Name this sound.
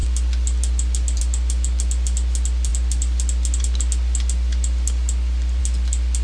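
computer mouse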